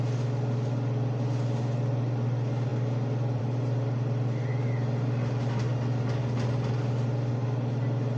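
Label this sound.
exhaust fan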